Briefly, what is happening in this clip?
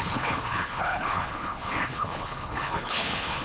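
Dog trotter treadmill rumbling and clattering under a bulldog's trotting paws.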